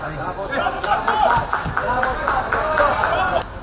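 Players' voices and shouts on a football pitch during play, with several short sharp knocks in among them. Shortly before the end the sound drops and changes abruptly.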